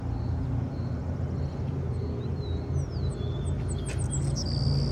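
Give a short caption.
A steady low hum with faint bird chirps and short trills now and then, over an even, faint ticking chirp.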